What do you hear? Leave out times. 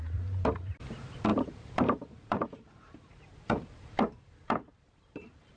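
Heavy cleaver chopping through whole fish onto a wooden block.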